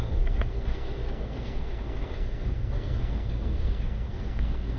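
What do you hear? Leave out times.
Low, uneven rumble of a handheld camera being carried while walking, with a faint steady hum underneath and a couple of small clicks.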